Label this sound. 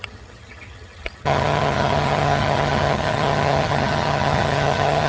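outboard motor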